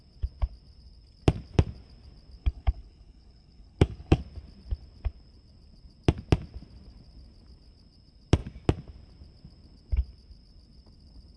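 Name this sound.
fireworks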